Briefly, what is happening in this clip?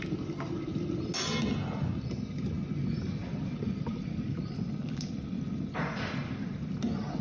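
Wire spider strainer clinking and scraping against a steel pot while parboiled rice is lifted out of hot water, with water dripping and pouring off the rice.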